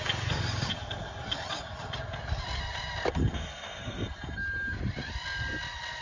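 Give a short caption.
Remote-control Mercedes-Benz dump truck model driving over grass and dirt.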